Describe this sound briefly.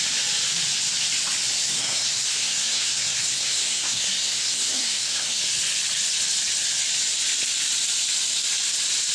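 Oil sizzling steadily in a pan on the stove, with a few faint crackles.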